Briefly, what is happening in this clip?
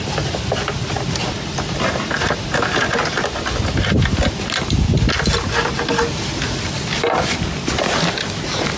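Hands working in an electric scooter's battery compartment: scattered clicks, knocks and rattles of the plastic deck, wires and connectors being handled, with a few duller thumps.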